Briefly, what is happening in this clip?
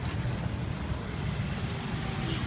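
Road traffic: motorcycles and cars running and passing close by, a steady low engine rumble.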